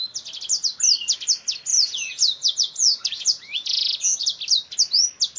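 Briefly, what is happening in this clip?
A caged kingthroat songbird singing hard.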